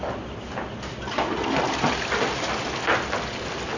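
Water rushing steadily, building from about a second in, with a few knocks and bumps over it.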